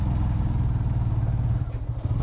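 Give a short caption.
Motorcycle engine pulling two riders up a very steep hill road, running steadily under load. Its note shifts in pitch.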